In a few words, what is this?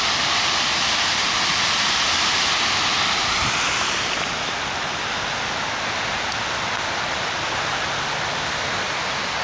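fountain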